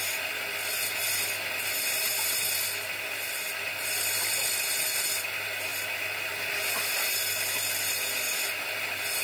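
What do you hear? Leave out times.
Bench grinder running with a rough bacan gemstone held against its spinning wheel to shape it.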